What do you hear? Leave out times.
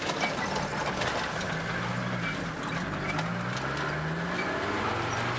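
A vehicle engine heard from inside the cab on rough sand and gravel, its pitch rising and falling again and again as it revs and changes gear, with knocks and rattles over the tyre noise.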